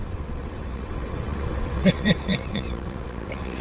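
Steady low rumble of a car idling with its air conditioning running, heard from inside the cabin. About two seconds in, a few short voice sounds in quick succession, like a brief chuckle.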